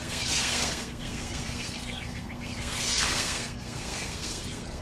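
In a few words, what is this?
scythe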